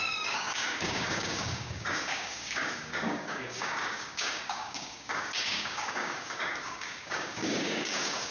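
Table tennis rally: the ball clicking off the rubber paddles and bouncing on the table, hits coming a fraction of a second apart, with one loud sharp hit about seven and a half seconds in.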